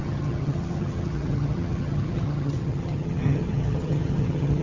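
A passenger train running, heard from inside a rail car: a steady low rumble that grows a little louder about three seconds in, with a faint steady hum joining it.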